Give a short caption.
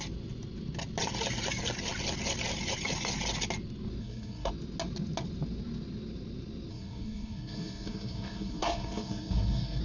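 A spoon stirs chopped vegetables and spices in a stainless steel bowl, with a few sharp metal clinks.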